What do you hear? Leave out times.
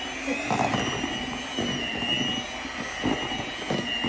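Electric hand mixer running with a steady whine, its beaters churning a thick avocado-and-cream ice-cream base and knocking often against the sides of a plastic tub.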